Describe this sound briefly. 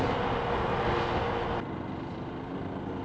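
Motorcycle riding at road speed: wind rush on the bike-mounted camera over the engine's running note.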